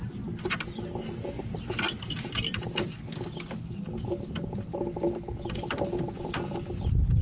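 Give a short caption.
Scattered small clicks and knocks of hands working plastic clips and fittings in a 2000 Toyota 4Runner's headlight opening.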